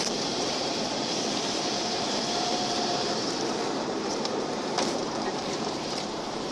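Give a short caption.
Steady road and engine noise heard inside a moving car's cabin, with a few sharp clicks.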